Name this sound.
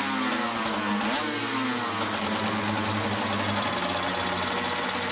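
motorcycle engine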